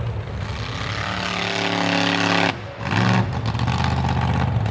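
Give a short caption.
Mega Dodge mud truck's built V8 engine revving hard in repeated bursts, pitch rising and falling again and again, with several abrupt cuts.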